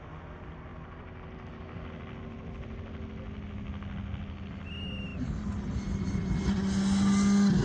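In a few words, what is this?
rally car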